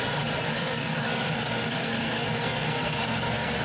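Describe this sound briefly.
Carpet-cleaning extractor running steadily, its vacuum drawing air and water up through the floor wand as the cleaning head passes over the rug: a constant rushing whine.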